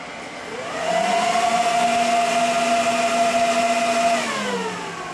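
Dell PowerEdge SC1425 1U server powering on: a click of the power button, then its cooling fans spin up into a loud rising whine about half a second in, run steadily at full speed, and begin to wind down near the end. This is the fans' full-speed burst at power-on, before they slow down.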